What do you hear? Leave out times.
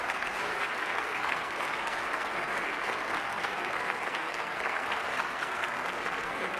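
Audience applauding a choir's performance.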